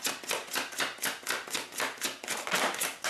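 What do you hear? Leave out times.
A tarot deck being shuffled by hand.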